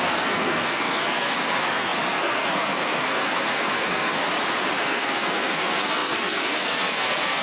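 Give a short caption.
Steady rushing of a stream.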